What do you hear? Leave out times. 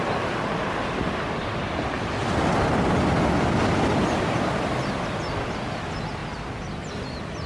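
Surf on a sandy beach: small ocean waves breaking and washing up the sand as a steady rush.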